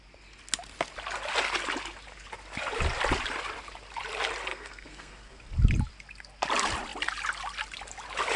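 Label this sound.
water splashing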